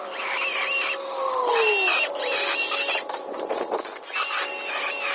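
Distant small engine whose pitch glides up and down, falling off about one and a half seconds in, then runs steadily. Repeated high chirps and a pulsing high hiss sound over it.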